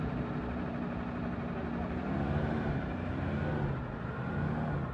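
Old Chevrolet inline-six engine running at idle, its note wavering a little about halfway through.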